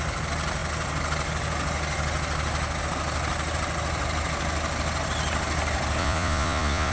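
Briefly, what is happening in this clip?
Shantui SD22 crawler bulldozer's diesel engine running steadily while it pushes dirt.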